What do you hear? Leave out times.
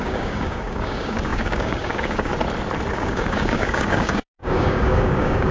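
Mountain bike rolling down a rough stony track: a steady noise of tyres on loose stone and the bike rattling.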